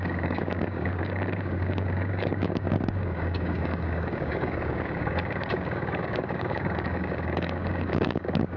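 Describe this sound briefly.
The single-cylinder engine of a KTM 390 Adventure motorcycle running off-road. Its note swells and eases with the throttle, with frequent sharp knocks as the bike jolts over the rough track.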